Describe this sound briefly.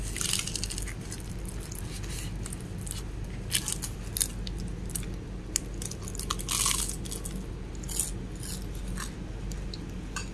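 Flaky paratha being torn and handled by hand, giving many short, irregular crisp crackles and tearing sounds over a low steady hum.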